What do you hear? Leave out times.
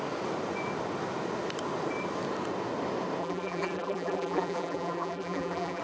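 R62A subway car running at speed through a tunnel, heard from inside the car: a steady rumble and rail noise, with a faint high wheel squeal that comes and goes and a few sharp clicks from the wheels over rail joints.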